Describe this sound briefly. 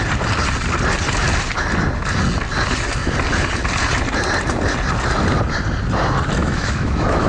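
Enduro mountain bike ridden fast down a dirt singletrack onto rocky ground: a continuous rumble and rattle of tyres and frame over the trail.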